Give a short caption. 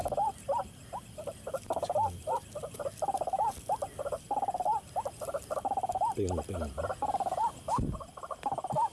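White-breasted waterhen calling.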